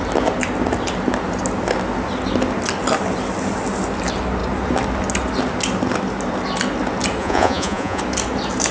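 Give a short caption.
Close-miked chewing and mouth sounds of a person eating chicken curry and rice by hand: scattered short wet clicks and smacks over a steady background hum.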